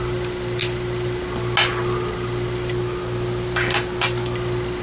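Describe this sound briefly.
Small light pearly-white game dice set down one by one on a wooden tabletop.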